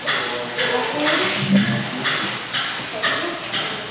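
A steady rhythm of short, hissy percussive strokes, about two or three a second, with voices underneath.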